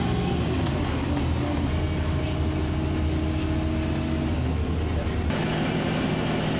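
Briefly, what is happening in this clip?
City bus engine heard from inside the passenger cabin, a steady low drone whose pitch rises and falls as the bus changes speed.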